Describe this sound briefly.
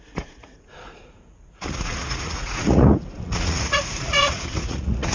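Mountain bike starting down a snowy, rough trail.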